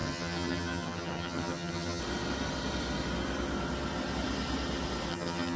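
Hyundai WIA KBN-135 CNC horizontal boring mill's spindle running at a steady speed: an even machine hum with several constant high tones over it.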